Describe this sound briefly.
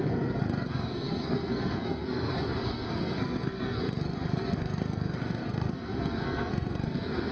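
Hokuriku Shinkansen bullet train running at high speed, heard inside the passenger cabin: a steady, loud rumble and rush of wheels on rails and air.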